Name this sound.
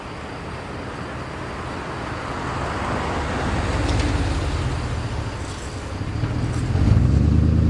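vehicle engine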